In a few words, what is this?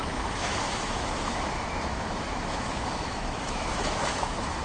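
spillway water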